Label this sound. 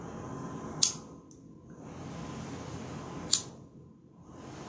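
lighter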